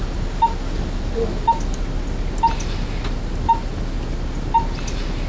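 Bedside heart monitor beeping its pulse tone, a short high beep at a steady rate of about one a second, six times.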